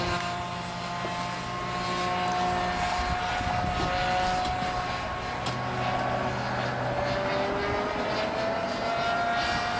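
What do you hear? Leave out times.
Engine of a 60-size Bigstick radio-controlled model airplane running in flight: a steady engine note that wavers a little.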